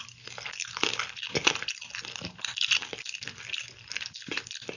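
Close-miked chewing of crispy honey-glazed fried chicken, with rapid, irregular crunching crackles.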